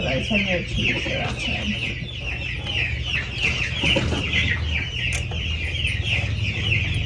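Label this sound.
chick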